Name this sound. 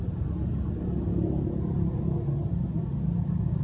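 rumble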